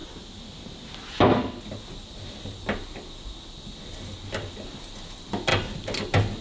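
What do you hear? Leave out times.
A small tap being turned by hand in a T-handle tap wrench, cutting a thread in a bolt hole in a steel fuel tank. Scattered light clicks and knocks of the tool against the metal.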